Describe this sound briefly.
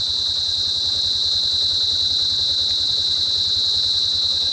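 A steady high-pitched insect drone over the low hum of a vehicle engine idling.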